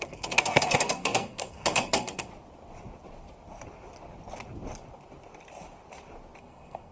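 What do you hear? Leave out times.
Airsoft guns firing.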